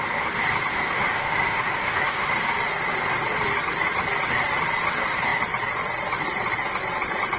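KitchenAid Classic tilt-head stand mixer motor running steadily, turning its dough hook through pizza dough: an even whir with a faint steady high whine.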